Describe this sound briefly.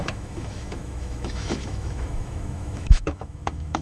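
Irregular clicks, knocks and rattles of hands handling parts under a car's hood while fitting a power steering reservoir and its hoses, over a low steady background.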